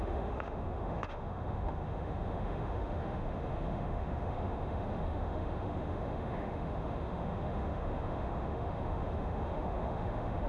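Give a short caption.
Steady low rumbling outdoor background noise.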